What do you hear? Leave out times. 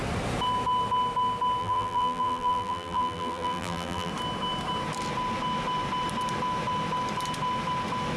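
A300-600 cockpit fire-warning alert set off by an engine 1 fire-detection test.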